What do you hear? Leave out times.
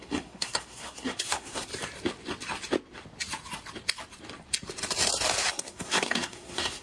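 Crushed-ice clumps crunching and crackling as they are broken apart by hand and chewed, a dense run of crisp crackles.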